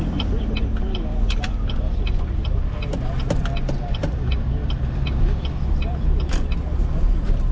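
Inside a moving car: a steady low road and engine rumble, with the turn-signal indicator clicking in an even run through a turn. The clicking thins out about two-thirds of the way through.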